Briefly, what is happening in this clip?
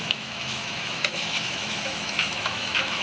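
Slice of bread frying in butter in a nonstick pan, a steady sizzle, with a wooden spatula pressing and scraping it against the pan and a few sharp taps.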